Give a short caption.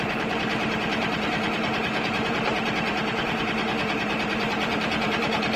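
Computerized sewing machine (DX7) running steadily as it top-stitches a pillowcase band.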